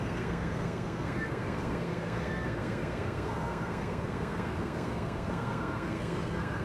This recording was taken in the heart of the Trenton Transit Center on a balmy Friday evening.
Trenton, NJ, USA, 18 October 2013